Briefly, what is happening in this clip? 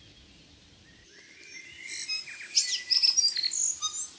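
Tui singing: two bouts of quick, varied gliding notes mixed with clicks.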